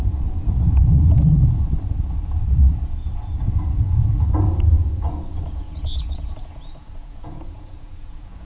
Nida, Lithuania, pole at airport
abandoned Nida airport. a pole of broken wind direction meter. the recording is a mix from contact and omni microphones
May 2018